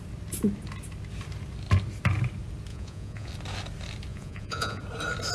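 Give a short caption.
Small metal parts of a pump's mechanical shaft seal being handled and fitted onto the shaft: scattered light clinks, taps and knocks.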